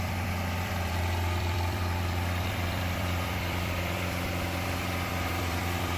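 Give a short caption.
A New Holland tractor's diesel engine runs steadily at a constant speed, close by, as the tractor pulls a rear-mounted paddy bund former through wet mud.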